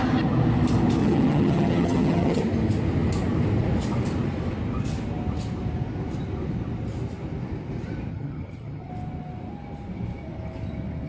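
Passenger train entering the station: the diesel locomotive's engine rumbles past first, then the coaches roll by with sharp wheel clacks. The sound slowly dies away, with a few brief squeals near the end.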